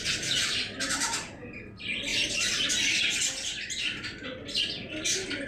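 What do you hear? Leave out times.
Budgerigars chattering: a near-continuous run of short, scratchy chirps and squawks.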